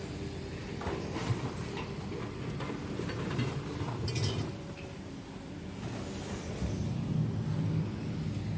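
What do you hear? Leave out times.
Steady engine drone of heavy scrapyard machinery running, with a few sharp metallic clinks and knocks scattered through it.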